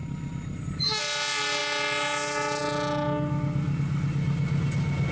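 KAI CC206 diesel locomotive sounds its air horn in one long multi-note blast, starting about a second in and lasting nearly three seconds, over the steady drone of its engine. As the horn ends, the rumble of the locomotive and its tank wagons grows louder as the train draws close.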